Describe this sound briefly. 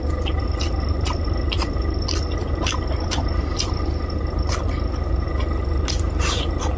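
Close-up eating sounds: chewing and fingers mixing rice with fish curry by hand, heard as many small clicks and smacks over a steady low hum.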